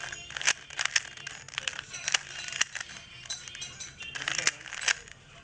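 Plastic 3x3 Rubik's cube being turned fast: a quick, irregular run of clicks and clacks, several a second, as the layers snap round.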